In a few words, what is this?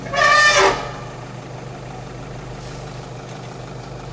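elephant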